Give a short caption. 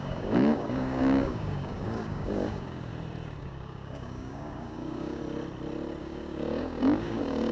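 KTM motocross bike's engine under riding load, its pitch rising and falling over and over as the throttle is opened and shut through the track's jumps and turns, over a constant low wind rumble on the microphone.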